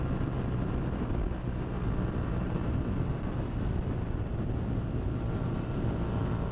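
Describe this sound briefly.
Yamaha FZ-07's 700 cc parallel-twin engine, breathing through a Yoshimura R77 full exhaust, pulling hard on a top-speed run.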